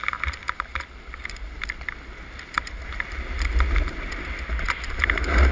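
A snowboard sliding and scraping over packed snow, with a low rumble and many short ticks. It grows louder about two-thirds of the way through as the board carves harder.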